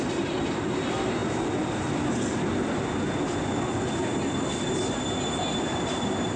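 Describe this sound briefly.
SKM Warszawa electric multiple unit running along the platform of an underground station: a steady rumble of wheels and motors with a thin, steady high-pitched whine over it.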